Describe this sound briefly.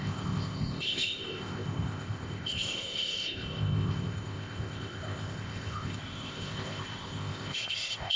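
Street traffic: the engines of auto-rickshaws, scooters and cars running in a steady rumble.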